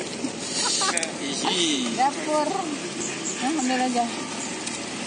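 Indistinct people's voices talking over a steady low hum, with a short rustle about half a second in.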